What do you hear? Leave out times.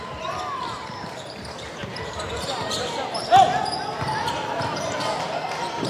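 Gym crowd talking and calling out during basketball play, with a basketball bouncing on the hardwood floor and some sharp knocks.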